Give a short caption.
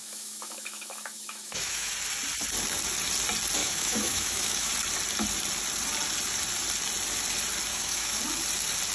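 Marinated chicken pieces sizzling in hot oil in a frying pan.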